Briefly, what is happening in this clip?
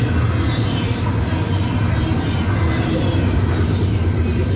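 Union Pacific freight cars, autoracks and double-stack container cars, rolling past close by: a loud, steady rumble of steel wheels on rail.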